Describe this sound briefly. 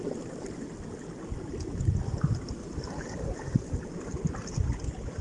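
Small forest river running steadily through the pipes under a concrete bridge, its current still strong from snowmelt.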